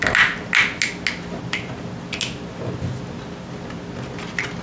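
Hollow plastic toy capsule being twisted and pried open by hand: a quick run of sharp plastic clicks and snaps in the first second and a half, one more about two and a half seconds in, then a few faint taps.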